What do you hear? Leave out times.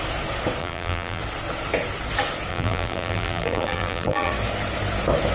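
Wooden spoon stirring chopped onion in a stainless steel pot, scraping and knocking against the pot now and then.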